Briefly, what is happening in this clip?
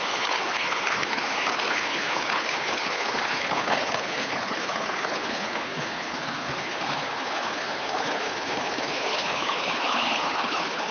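Model trains running on three-rail O-gauge track: a steady rattle of metal wheels and motors.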